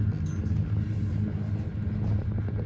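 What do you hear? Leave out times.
Gondola lift machinery and cabin running.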